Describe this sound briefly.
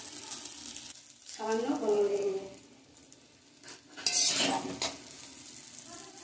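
Chow mein noodles sizzling as they are stir-fried in an aluminium wok.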